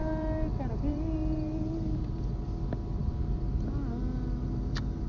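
A woman humming a few drawn-out notes, her pitch sliding down between the first two, over a steady rumble of wind on the microphone.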